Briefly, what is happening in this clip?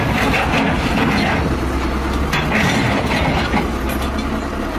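Heavy diesel machinery running loud and steady, with a low engine hum under continuous metallic clattering and rattling.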